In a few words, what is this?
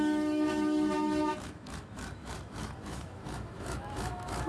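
truck horn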